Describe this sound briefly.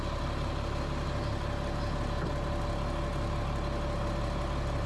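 Peterbilt 330 dump truck's diesel engine idling steadily, heard from inside the cab.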